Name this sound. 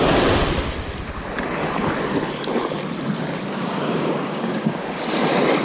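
waves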